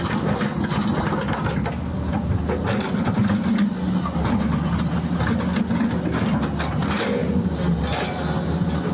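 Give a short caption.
Hitachi hydraulic excavator's diesel engine running under load, its pitch rising and falling as it digs and swings, with repeated knocks and clatter of soil and stones dropped from the bucket into a dump truck's bed.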